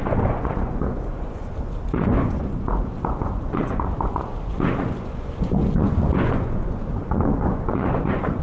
New Year Fireworks - Malvern, Worcestershire, UK
New Years celebrations in Malvern Wells. Recorded in my back garden using a Sound Devices Mix Pre 6 11 at 32bitFP x 24K with 2x Sennheiser MKH 8020s. The sounds are coming from nearby and across the Severn Valley eastwards towards Bredon Hill.